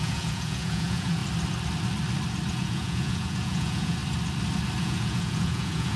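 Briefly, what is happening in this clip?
Cammed LS1 5.7-litre V8 with a Texas Speed 228R camshaft idling with a steady low rumble.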